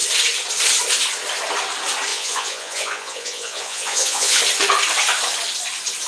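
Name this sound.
bucket bath water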